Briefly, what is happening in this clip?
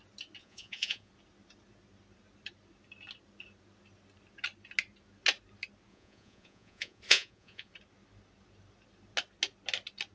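Plastic TV remote case being snapped shut: the front and back halves are squeezed together by hand, giving an irregular scatter of sharp plastic clicks, with a few louder snaps as the clips catch.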